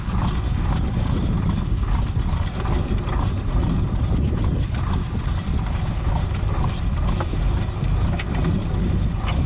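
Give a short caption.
A fishing boat's engine running steadily with a heavy low drone, under irregular knocking and rustling of a gillnet being hauled and shaken by hand.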